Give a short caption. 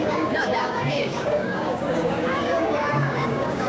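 Indistinct chatter of many people talking at once.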